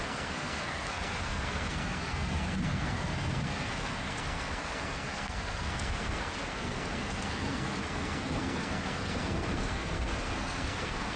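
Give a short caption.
Tropical rain falling steadily during an electrical storm, with low thunder rumbling several times.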